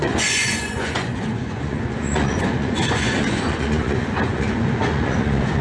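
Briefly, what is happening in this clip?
Indian passenger trains running side by side on parallel tracks, heard from an open coach door: a steady rumble of wheels on the rails, with irregular clacks over rail joints and a thin wheel squeal that comes and goes.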